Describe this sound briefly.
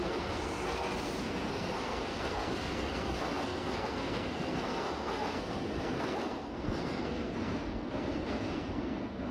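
Kintetsu 5820-series electric train pulling away, its inverter motor whine rising in pitch over the rumble of the wheels.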